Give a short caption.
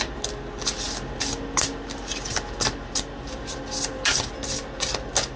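A deck of Dark Goddess oracle cards being shuffled overhand.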